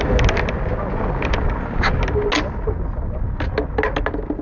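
Railway station ambience: a steady low rumble of trains and traffic, broken by a series of sharp clicks and knocks, the loudest about two and a half seconds in.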